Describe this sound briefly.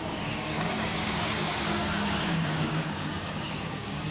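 Road traffic on a wet, slushy road: a truck and trailer drives past close by.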